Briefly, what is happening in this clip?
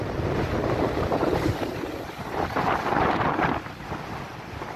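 Rough sea surf breaking against a concrete jetty and washing over it, with wind buffeting the microphone.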